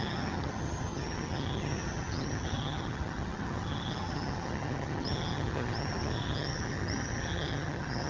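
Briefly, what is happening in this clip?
Small songbirds chirping.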